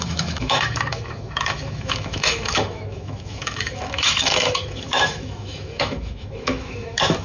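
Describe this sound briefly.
Plastic and metal clicks and clacks as a car-seat-type buckle and a metal latch on the backrest of a patient transfer chair are fastened and released: about a dozen sharp clicks at irregular intervals.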